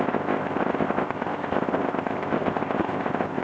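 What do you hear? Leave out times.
Shallow, muddy floodwater rushing steadily over a gravel driveway.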